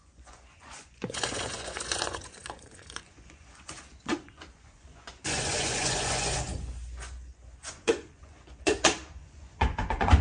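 Water running from a tap in two short spells into a bowl of Chinese kale being washed, with splashes, clicks and knocks between, and a louder thump near the end.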